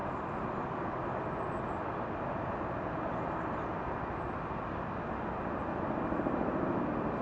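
Steady roadside traffic noise, swelling slightly as a vehicle passes near the end, then cutting off abruptly.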